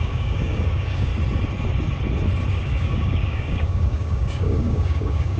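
Tugboat's diesel engines running steadily, a deep drone with a steady higher whine over it that drops away about three and a half seconds in.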